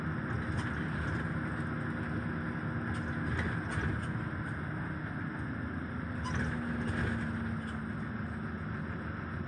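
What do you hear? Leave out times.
Steady drone of a moving bus heard from inside the cabin: engine hum and road noise, with scattered short clicks and rattles.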